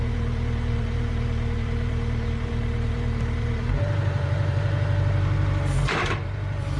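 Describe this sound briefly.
Diesel engine of a Cat compact track loader idling.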